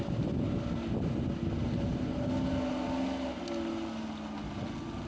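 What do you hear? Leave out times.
Off-road 4x4's engine running under load as it drives through a muddy rut, its note shifting up and down.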